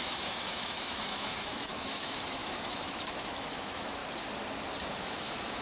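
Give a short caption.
Steady high hiss of outdoor background noise.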